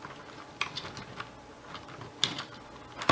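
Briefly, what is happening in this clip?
Scattered light clicks and taps from a small hobby servo and its wire being handled in a 3D-printed plastic wing panel.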